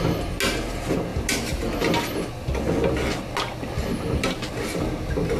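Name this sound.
stirring utensil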